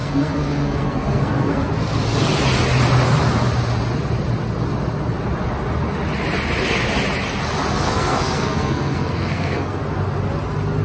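Sea waves breaking and washing in, the surf swelling every few seconds, with a faint low steady hum underneath.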